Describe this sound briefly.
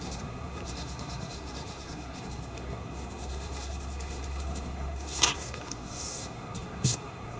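Black drawing pen stroking and rubbing on paper, a soft scratching hiss, broken by a few sharp clicks and taps.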